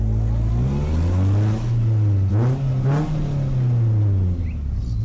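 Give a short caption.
Car engine heard from inside the cabin, revved repeatedly while the car stands still: its pitch climbs and falls in a few long sweeps, with bursts of quick short blips in between.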